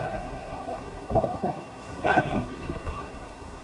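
Voices shouting across an open football pitch during play, with the loudest call about two seconds in.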